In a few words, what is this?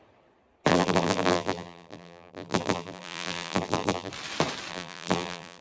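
firework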